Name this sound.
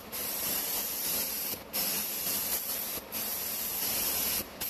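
spray gun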